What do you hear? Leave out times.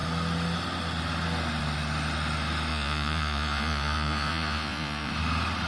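Kubota M6040SU tractor's four-cylinder diesel engine working steadily under load as it pulls a rotavator through wet mud.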